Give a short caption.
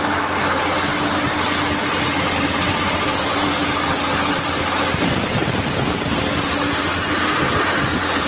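Komatsu PC200-8 excavator's diesel engine running steadily on its test run after injector replacement, with a steady whine over the engine noise.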